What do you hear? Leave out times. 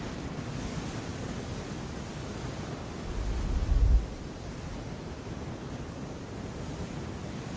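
Sea surf washing against rocky cliffs at low tide, a steady rush of waves.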